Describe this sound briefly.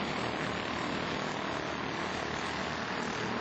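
A pack of Senior Honda quarter midget race cars lapping the oval at racing speed. Their small single-cylinder four-stroke Honda engines blend into one steady, loud drone.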